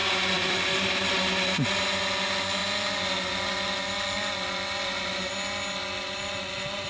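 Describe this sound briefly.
Quadcopter drone's propellers whining steadily as it climbs away, slowly growing fainter.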